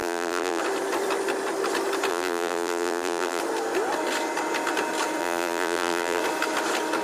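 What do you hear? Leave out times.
KiHa 122 series diesel railcar running, its sound sped up to double speed.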